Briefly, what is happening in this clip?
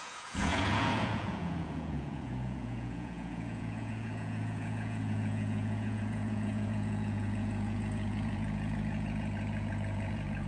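A Corvette V8 starts with a brief flare and settles into a steady idle.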